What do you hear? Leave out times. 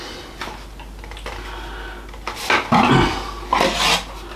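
Parts of an HVLP paint sprayer being handled and set down on the floor: irregular knocks and clatter of plastic and metal pieces, with stretches of rustling packaging.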